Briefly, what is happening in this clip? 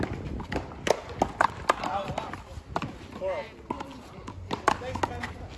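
Paddleball rally: repeated sharp smacks of paddles hitting the rubber ball and the ball striking the concrete wall, coming at irregular intervals, sometimes two in quick succession, with voices in the background.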